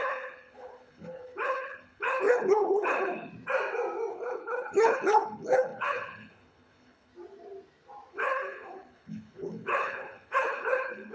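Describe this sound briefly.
Dog barking in runs of loud, sharp barks, a dense bout first.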